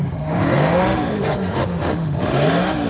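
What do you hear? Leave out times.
Motorcycle engine revved again and again.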